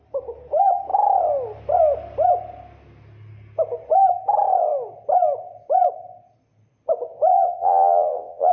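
Spotted dove cooing: three phrases, each a quick run of several short coos, with brief pauses between them.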